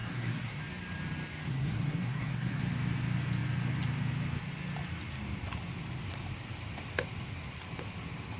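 Blue Bay Shepherd wolfdog chewing a piece of raw chicken, with sharp crunches of bone in the second half and one louder crack about three quarters of the way through. A low steady hum sits underneath, dropping away about halfway and coming back near the end.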